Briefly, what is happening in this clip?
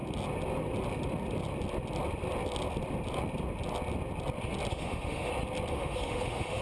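Wind rushing over a bike-mounted GoPro's microphone at racing speed, with tyre and road noise from the road bicycle, loud and steady.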